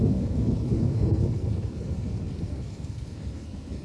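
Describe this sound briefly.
Thunderstorm.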